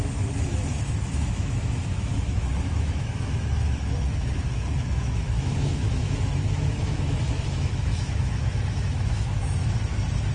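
Engines of a line of classic cars running at low speed as they roll slowly past one after another, a steady, deep engine sound.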